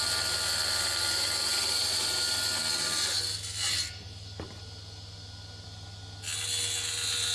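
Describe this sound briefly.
Table saw running steadily, a low motor hum under a high whine.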